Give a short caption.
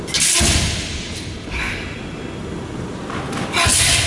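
Southern broadsword (nandao) routine: a string of thuds from feet stamping and landing on a carpeted floor, mixed with swishes of the broadsword blade cutting through the air, at irregular intervals with short pauses between moves.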